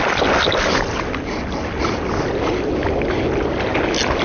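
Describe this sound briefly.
Shallow lake water sloshing and lapping in a steady irregular wash.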